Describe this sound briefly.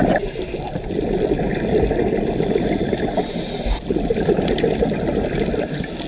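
Scuba divers' exhaled air bubbling out of the regulator, heard underwater.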